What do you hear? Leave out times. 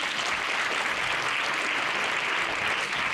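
Audience applause: dense, steady clapping that breaks out at once and holds at an even level.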